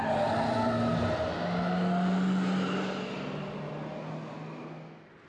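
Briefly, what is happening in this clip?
Recorded car sounds played through the installation's loudspeakers.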